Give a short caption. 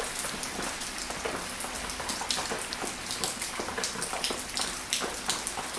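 Gentle rain falling: a steady hiss of rain with many separate drops ticking close by.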